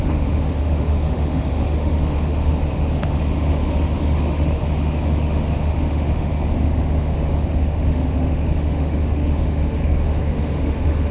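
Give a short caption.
A steady, low rumble of distant engines that holds unchanged throughout, with a faint hiss above it.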